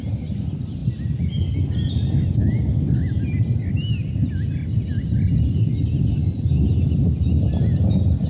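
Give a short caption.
Outdoor evening ambience: many small birds chirping and twittering, high-pitched short calls all through, over a steady low rumble.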